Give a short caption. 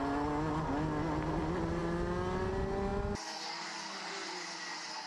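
Racing kart engine heard close up from an onboard camera, with heavy wind rumble.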